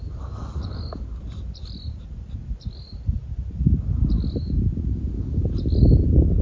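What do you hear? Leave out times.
Wind rumbling and buffeting on the microphone.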